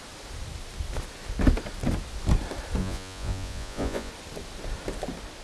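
Irregular footsteps and scuffs of shoes on bare rock, with faint rustling.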